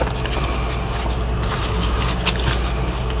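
Paper sticker sheets being picked up and shuffled by hand: a few light rustles and taps over a faint low hum.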